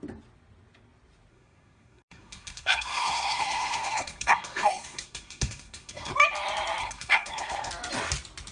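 A black-and-tan Shiba Inu vocalizing, starting about two and a half seconds in: a run of about four drawn-out, high-pitched cries that swoop up and down in pitch.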